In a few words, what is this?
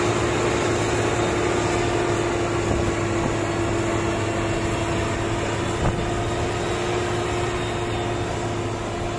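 motor grader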